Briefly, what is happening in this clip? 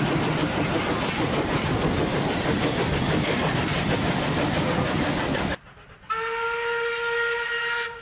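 Two coupled steam locomotives working hard past close by, their exhaust chuffing fast and loud with the carriages rolling behind.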